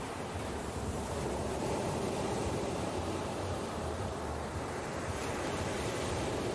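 Ocean surf breaking and washing up a sandy beach: a steady rushing that swells a little twice, about one and a half seconds in and again near the end.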